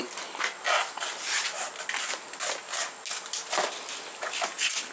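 Cabbage palm heart (swamp cabbage) being stripped by hand: a string of irregular dry rubbing and snapping strokes as the stiff, fibrous layers are peeled away.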